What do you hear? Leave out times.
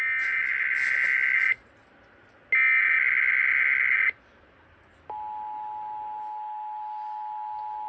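Sage EAS ENDEC sending out an Emergency Alert System test. It plays two shrill warbling data bursts of the SAME header.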